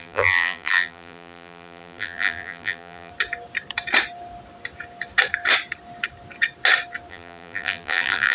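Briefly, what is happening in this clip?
Irregular small clicks and taps of a toy railway coach's parts being handled and fitted together by hand.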